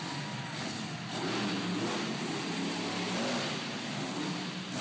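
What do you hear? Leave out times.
Monster truck engine revving hard and easing off again and again, its pitch repeatedly rising and falling, with several stretches of heavy full-throttle noise.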